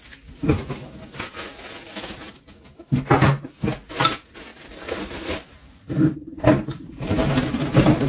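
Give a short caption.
Vacuum-cleaner packaging and plastic accessories being handled while unboxing: rustling with irregular knocks and clicks of hard plastic parts.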